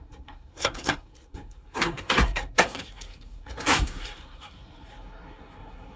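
Sunroof drain tube and the trimmer line taped to it being pulled out through the car's body cavity, scraping and knocking against the sheet metal in a quick cluster of rubs and thumps from about a half to four seconds in.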